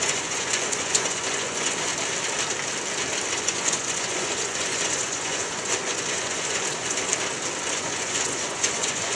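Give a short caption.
Steady rain falling.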